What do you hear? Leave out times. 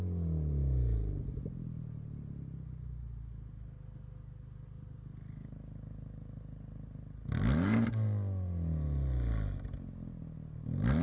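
Honda Civic Type R FK8's turbocharged 2.0-litre four-cylinder, breathing through an Fi Exhaust catless downpipe and valved cat-back with triple tips.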